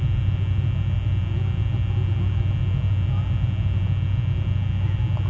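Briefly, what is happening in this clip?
Steady low rumble with a constant low hum, the background noise of an outdoor nest-camera microphone, with a few faint, brief chirps above it.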